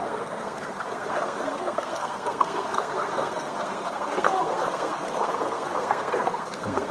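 Shallow floodwater running, with steady splashing from legs wading through it.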